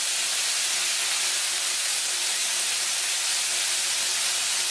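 Eggs frying in a hot pan: a steady sizzling hiss that doesn't let up.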